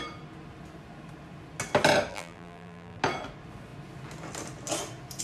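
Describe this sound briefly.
Metal pot lid and kitchenware knocking and clattering on a sink counter.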